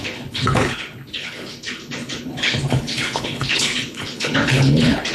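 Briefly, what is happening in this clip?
Wet squelching and rubbing of hands working lime juice and salt into a scored whole gourami in a metal wok.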